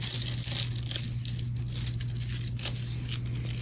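Costume jewelry being handled: light clicks, clinks and rustles of metal bracelets and beads, with one sharper click under a second in, over a steady low hum.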